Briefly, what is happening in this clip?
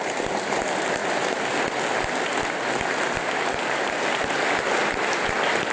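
Large audience applauding steadily, with many single claps standing out in the wash of clapping.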